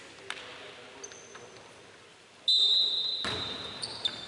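Basketball play on a hardwood court. A couple of sharp ball bounces come near the start. About two-thirds of the way in there is a loud, high-pitched squeal lasting over a second, with a thud under it, then shorter squeaks.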